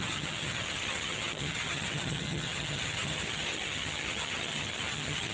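Heavy rain pouring down in a strong windstorm, a steady rushing hiss, with gusts of wind buffeting the microphone about one and a half to two and a half seconds in.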